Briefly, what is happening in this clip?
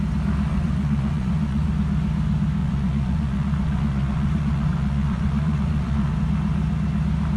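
De Havilland Beaver floatplane's engine and propeller running loud and steady, heard from inside the cockpit as the plane moves across the water.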